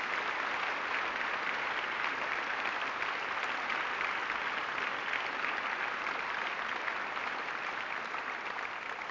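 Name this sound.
applause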